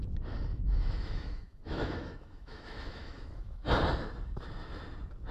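A person breathing hard into the microphone, loud breaths a second or two apart, over a low wind rumble.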